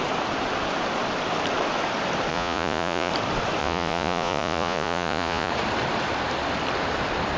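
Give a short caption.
A shallow river flowing over stones, a steady rush of water.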